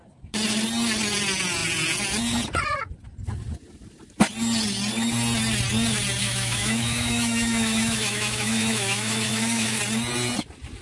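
Small handheld rotary tool drilling into a wooden frame: the motor runs with a steady whine for about two seconds and stops, then starts again with a click and runs for about six seconds, its pitch wavering as the bit bites into the wood.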